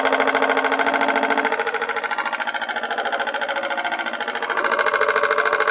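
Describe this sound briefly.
Microcosm twin-cylinder live steam engine running fast under steam: a rapid mechanical beat over a steady hiss. It swells and eases several times.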